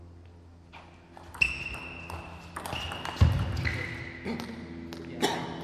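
Table tennis rally: the celluloid ball clicks sharply off the paddles and table in a quick exchange, about 1.5 to 5.5 seconds in, with high squeaks of shoes on the court floor and a heavy thump near the middle.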